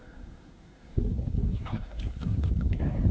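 Muffled, quiet underwater sound from a submerged camera with a faint steady hum. About a second in it gives way abruptly to loud wind rumble on the microphone and water moving around a kayak, with a few small knocks.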